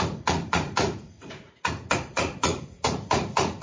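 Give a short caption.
Hammer driving nails into an old wooden barn post.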